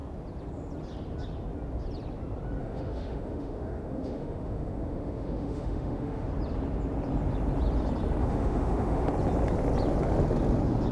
Berlin: Vermessungspunkt Friedel- / Pflügerstraße - Klangvermessung Kreuzkölln ::: 03.02.2012 ::: 10:50
Berlin, Germany, 3 February, 10:50